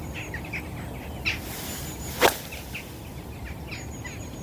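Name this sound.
golf club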